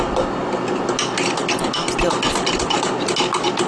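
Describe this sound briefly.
A metal fork clicking and scraping against a bowl as a ketchup-and-mustard sauce is stirred, in irregular taps throughout.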